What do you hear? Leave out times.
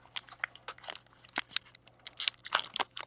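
A foil trading-card pack being torn open and the cards handled and flicked through.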